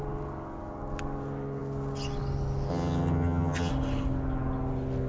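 A boat motor running steadily with a humming tone that drops slightly in pitch just after the start, with a couple of sharp clicks during it.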